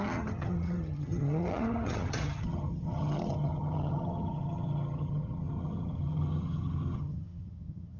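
Car exhaust revving in quick blips with a few sharp pops. Then a Skoda Octavia's tuned exhaust, its resonator removed and a vacuum exhaust valve fitted, holds a steady deep drone as the car pulls away. The drone drops off about six and a half seconds in.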